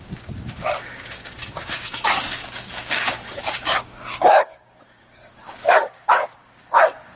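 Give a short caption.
English bulldog puppy barking: many short, sharp barks at irregular intervals.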